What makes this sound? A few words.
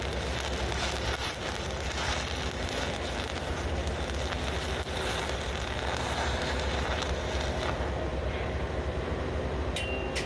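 welding arc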